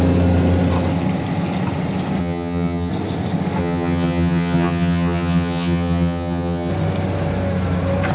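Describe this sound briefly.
Heavy machinery engine running steadily, with a few short clanks.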